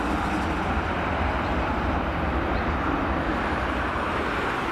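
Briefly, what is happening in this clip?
Airbus A320-214's CFM56 jet engines at takeoff thrust during the takeoff roll: a steady loud roar with a deep rumble underneath.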